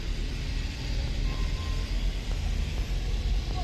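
Low, steady rumble of a car running, heard from inside its cabin.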